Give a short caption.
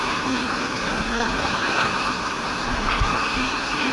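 Steady rush and churn of water around an inner tube riding a water-park flood river, heard with the camera close to the water surface.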